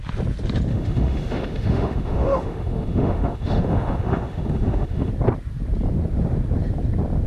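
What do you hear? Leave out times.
Wind buffeting the camera microphone: a loud, gusting rumble.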